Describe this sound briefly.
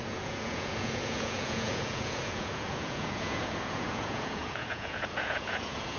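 Road traffic: a steady stream of cars and SUVs driving across a railroad crossing.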